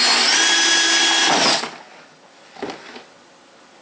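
Cordless drill running as it bores a hole through the wall of a clear plastic storage tub: a steady motor whine that steps up in pitch about half a second in and stops about one and a half seconds in. A short knock follows about a second later.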